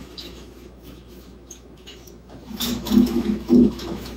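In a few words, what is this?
wreath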